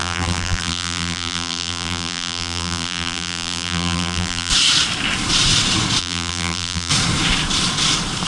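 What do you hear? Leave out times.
Skis scraping and hissing over groomed piste snow.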